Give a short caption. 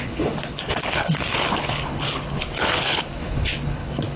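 Plastic wrapper of a pack of graham crackers crinkling in several short bursts as crackers are pulled out of it.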